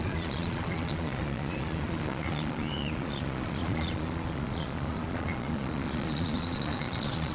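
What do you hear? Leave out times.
Tree swallow calling: scattered short, high chirps.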